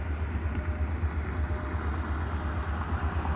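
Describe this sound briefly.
An approaching diesel-hauled passenger train, led by a GM-rebuilt CFR Class 65 locomotive: a low engine rumble with running noise that grows steadily louder as it nears.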